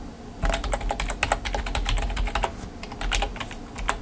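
Computer keyboard typing: quick runs of keystrokes starting about half a second in, with a brief pause near three seconds before a few more.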